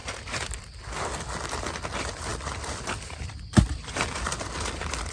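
Dry fallen leaves rustling and crackling as a gloved hand rummages through leaf litter under shrubs, with one sharper knock about three and a half seconds in.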